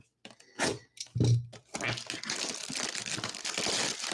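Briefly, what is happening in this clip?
Clear plastic shrink wrap being torn and crinkled off a 2023 Bowman baseball card box: a few light knocks as the box is handled.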